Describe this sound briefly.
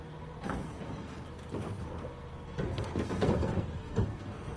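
Garbage truck collecting wheeled carts.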